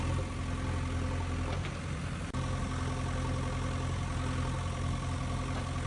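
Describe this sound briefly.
A steady engine idling hum runs throughout. Over it come a few sharp clacks as stones drop into a plastic toy dump truck's bed.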